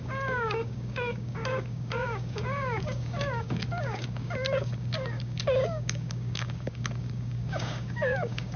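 Newborn Portuguese Water Dog puppies squeaking and mewling as they nurse: short, high cries that rise and fall, about two a second, with faint clicks, over a steady low hum.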